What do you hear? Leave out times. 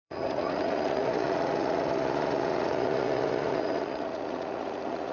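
Janome sewing machine running at a steady speed, stitching a seam along a folded fabric tie.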